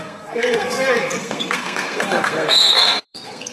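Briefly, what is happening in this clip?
Basketball dribbled and bouncing on a hardwood gym court during live play, with voices in the background, echoing in a large hall.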